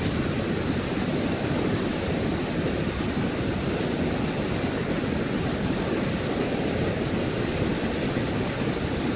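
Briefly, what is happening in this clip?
Water pouring over a weir and churning through foaming rapids below it: a steady, unbroken rush of white water.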